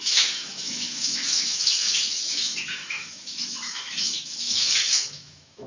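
Water running from a bathroom tap while hands are washed under it, the flow sound shifting unevenly as the hands move in the stream. The water starts about a third of half a second in and stops shortly before the end.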